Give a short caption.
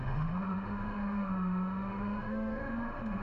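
Car engine and road noise heard from inside the cabin while driving.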